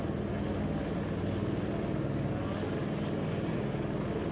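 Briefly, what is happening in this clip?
Helicopter hovering overhead, its rotor and turbine running at a steady level, with a steady low hum under the blade noise.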